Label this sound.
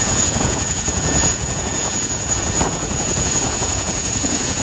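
helicopter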